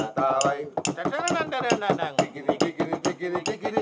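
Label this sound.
singing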